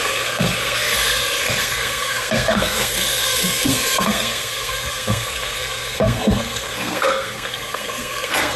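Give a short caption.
Beef stew meat browning in a Crock-Pot Express inner pot on the sauté setting, sizzling steadily, while a utensil stirs the meat and now and then knocks and scrapes against the pot.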